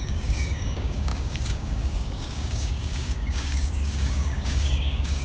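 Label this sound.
birds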